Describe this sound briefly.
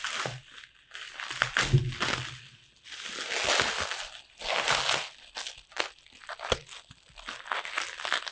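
Bubble wrap crinkling and rustling in irregular bursts as it is pulled off graded comic slabs, with a few dull thumps of the slabs being handled.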